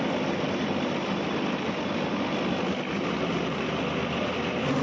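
Electric countertop blender motor running at full speed, blending cut mango with milk and sugar into juice: a loud, steady whir. Its tone shifts slightly about five seconds in.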